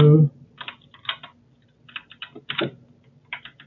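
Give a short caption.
Computer keyboard typing in quick bursts of keystrokes with short pauses between them, as code is entered. A few short hums of a voice fall between the bursts.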